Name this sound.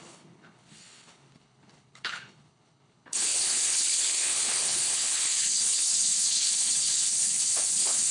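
compressed air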